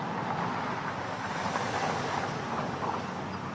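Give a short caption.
Street traffic: a car passing by.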